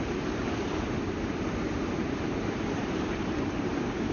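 Steady, loud rush of river water pouring over a weir spillway and churning in the turbulent pool below it.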